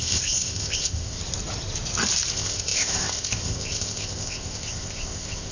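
A bird calling in a regular series of short chirps, about two to three a second, over a steady high hiss and a low rumble, with a few faint clicks.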